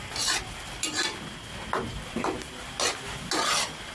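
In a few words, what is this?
stirring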